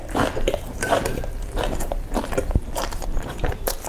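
A person chewing crunchy food close to the microphone: a run of irregular crisp crunches and mouth sounds.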